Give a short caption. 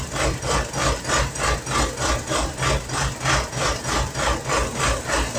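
MTZ (Belarus) tractor's turbo diesel engine during a cold start at −15 °C on starting fluid, without preheating or glow plugs.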